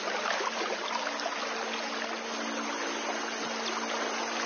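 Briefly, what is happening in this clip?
River water running in the current, a steady rushing hiss.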